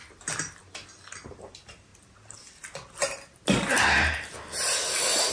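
A person eating: soft chewing and mouth clicks, then two loud noisy slurps, one just before three and a half seconds in and one about four and a half seconds in.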